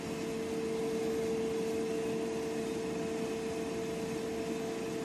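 Steady machine hum from a running three-phase synchronous motor set, with one constant tone over a noise bed and no change in speed.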